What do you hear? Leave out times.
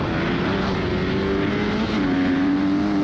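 Dirt bike engine revving up and falling back over and over as the bike accelerates along the track, heard from a helmet-mounted camera.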